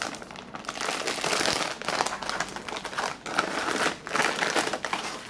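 Crinkling and rustling of the clear plastic bag of a US military MRE accessory pack being opened by hand and its contents pulled out.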